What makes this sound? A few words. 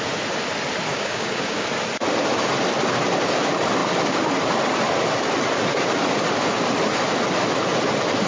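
stream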